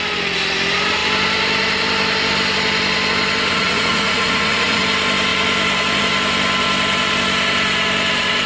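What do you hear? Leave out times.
Kubota B3030 compact tractor's three-cylinder diesel running steadily at working revs, driving a front-mounted snowblower through deep snow.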